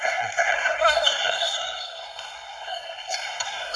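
Basketball being dribbled on a hardwood gym floor, with short sharp bounces and players' voices echoing in the hall.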